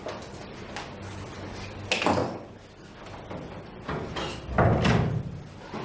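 A door being opened and pushed shut, with a sharp knock about two seconds in and a heavier thud about five seconds in.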